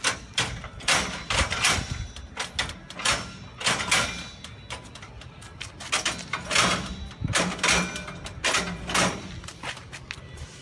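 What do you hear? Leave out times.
Steel butterfly doors of a livestock weigh cage being worked by their lever handles: a run of sharp metal clanks and rattles.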